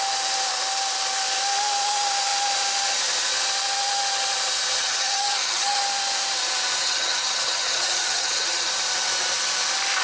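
EGO 56-volt battery chainsaw with an 18-inch bar cutting through a pine log under load. A steady high electric-motor whine sits over the hiss of the chain tearing through the wood, dipping briefly about halfway through.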